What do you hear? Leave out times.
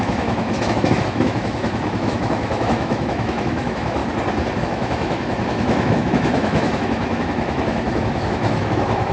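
Jan Shatabdi Express passenger coach running at speed, heard from its open doorway: a steady rumble of wheels on the rails with a few sharp clacks over rail joints.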